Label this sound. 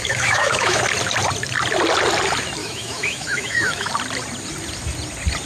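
wading water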